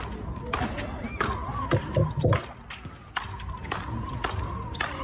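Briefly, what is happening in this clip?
Speedball rackets striking the tethered ball in a fast rally.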